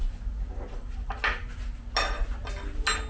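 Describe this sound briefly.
Steel spanners clinking and clattering against each other as they are picked up and set down, a handful of sharp metallic clinks with a short ring.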